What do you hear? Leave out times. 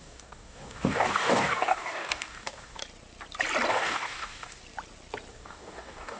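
Kayak paddle strokes in calm river water.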